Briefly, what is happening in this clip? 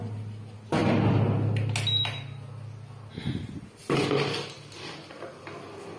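Induction cooktop powering up.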